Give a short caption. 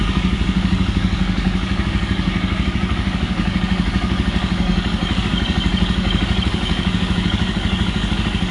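Jawa 42 Bobber's single-cylinder engine running steadily at idle through its dual exhausts, with no revving.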